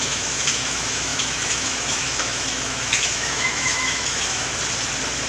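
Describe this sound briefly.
Steady typhoon rain falling on garden leaves: an even hiss with a few louder drop ticks.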